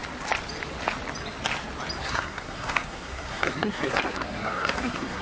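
Footsteps of someone walking at an even pace, about two steps a second, with faint voices of other people coming in about three seconds in.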